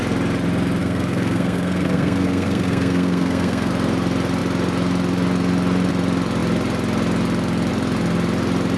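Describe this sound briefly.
Honda Izy petrol lawnmower's single-cylinder four-stroke engine running steadily at one even speed; it runs, though not perfectly.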